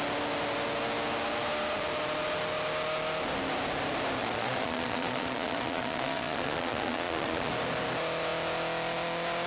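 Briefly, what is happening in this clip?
Spec Racer Ford's four-cylinder engine running hard at racing speed, heard from on board.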